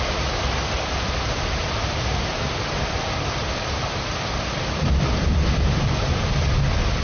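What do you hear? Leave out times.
Moderate rain falling steadily, picked up by a mobile phone's microphone.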